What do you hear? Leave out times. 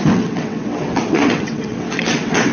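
A precision screwdriver working small screws on a phone's back cover and camera surround, with the parts handled against each other: irregular clicks, taps and scrapes, about a dozen spread through.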